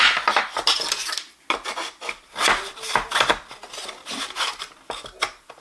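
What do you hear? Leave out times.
Thin wooden panels clacking and scraping against each other as slotted dividers are worked into place by hand.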